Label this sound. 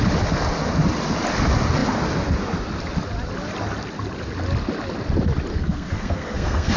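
ocean waves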